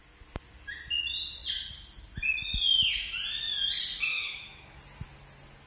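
A young pet monkey squealing: a string of high-pitched, whistle-like cries that slide up and down in pitch for about four seconds, with a few soft knocks.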